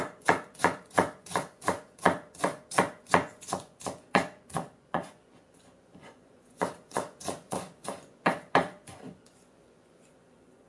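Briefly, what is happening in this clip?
Kitchen knife slicing myoga (Japanese ginger) into thin strips on a bamboo cutting board.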